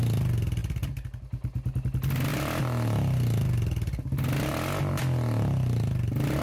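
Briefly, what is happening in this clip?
Royal Enfield Classic 350's single-cylinder engine, breathing through a newly fitted Hitchcock's aftermarket exhaust, started for the first time since the fit.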